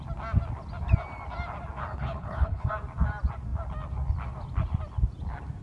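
A large flock of waterbirds calling, many short calls overlapping in a constant chorus. A low rumble of wind runs on the microphone underneath.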